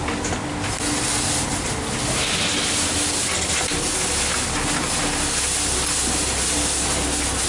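Steady running noise inside a moving coach, a low drone and a hiss, with light rattles and two sharp clicks.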